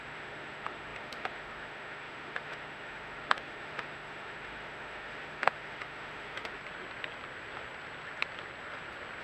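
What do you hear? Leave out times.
Steady hiss of a trail camera's night-time recording with a faint high steady tone, broken by about a dozen sharp ticks at irregular intervals.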